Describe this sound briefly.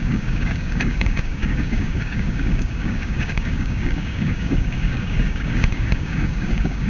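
Bicycle rolling steadily along a tarmac path: tyre noise and wind on the microphone.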